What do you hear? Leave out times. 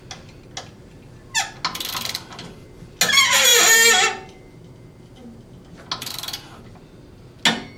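Ratcheting torque wrench working the impeller's center bolt: several short bursts of ratchet clicking as the handle is swung.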